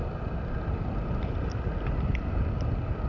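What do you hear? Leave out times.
Boeing 747-8F's four GEnx-2B turbofan engines at climb power, a broad jet rumble that slowly fades as the freighter climbs away.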